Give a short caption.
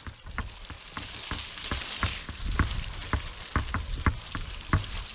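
Mountainboard's air-filled tyres rolling over a wet dirt trail.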